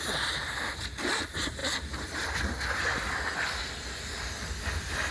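Compressed air hissing from an air-hose blow gun as a mechanic blows dust off his clothes. The hiss is steady and is briefly interrupted a few times.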